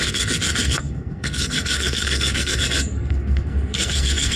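Hand wire brush scrubbing a metal welding-cable connector with rapid back-and-forth strokes, about eight a second, in three runs with short pauses about a second in and about three seconds in. The connector is being cleaned for a good electrical connection.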